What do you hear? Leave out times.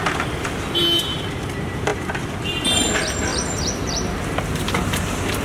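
Steady traffic noise, with a steel ladle knocking and scraping against a large metal cooking pot as the last haleem is scraped out. There are a few sharp clicks and two quick runs of short high chirps.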